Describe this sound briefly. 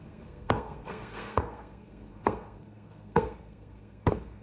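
Meat cleaver chopping raw beef on a thick wooden butcher's block: seven sharp chops.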